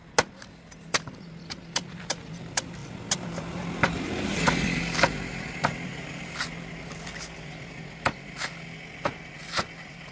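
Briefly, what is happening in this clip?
Large knife chopping and shaving the husk of a young coconut on a wooden board.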